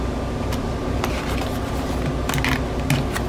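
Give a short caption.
Thin pages of a B6 Stalogy notebook being flipped and turned by hand: soft paper rustles.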